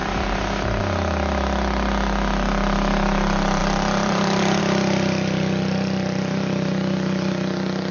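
Honda Super Cub 90's small air-cooled single-cylinder four-stroke engine running steadily under load on a steep uphill climb, which it finds hard going. A low part of the engine note slides down in pitch about half a second in.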